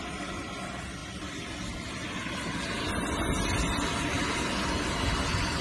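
CNC plasma cutting torch cutting through metal plate: a steady hissing rush from the plasma arc and its gas jet, growing louder about two and a half seconds in.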